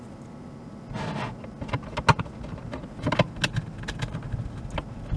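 Phillips screwdriver driving a small screw into the side of a metal network video recorder case: a short scrape about one and a half seconds in, then irregular light metallic clicks and ticks as the screw is turned.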